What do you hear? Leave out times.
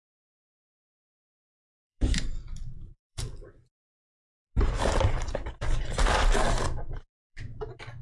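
Foil-wrapped trading card packs being handled and torn open, crinkling and crackling in irregular bursts separated by spells of dead silence.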